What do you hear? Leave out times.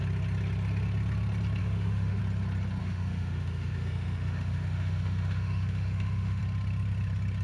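Small crawler tractor's engine running steadily under load while pulling a plough.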